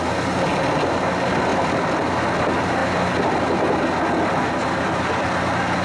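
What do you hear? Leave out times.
Jenz HEM 561 Z wood chipper running under load, wood chips pelting down from its discharge into a metal dumper skip: a loud, steady rushing noise with a low machine hum under it.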